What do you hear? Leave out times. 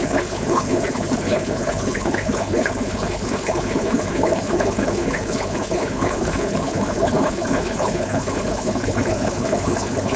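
Aquarium water bubbling and trickling steadily over a constant low hum, the sound of the tank's running filtration or aeration.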